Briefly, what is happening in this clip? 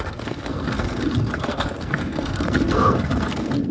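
Downhill mountain bike riding fast down a rough dirt trail: a continuous rumble of tyres on dirt and stones, with the bike rattling and knocking over the bumps.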